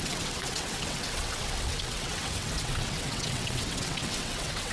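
Background recording of steady rain falling: a soft, even wash of rain with faint ticks of single drops scattered through it.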